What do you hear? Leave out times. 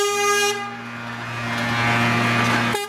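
Truck air horns sounding at several pitches: long held blasts.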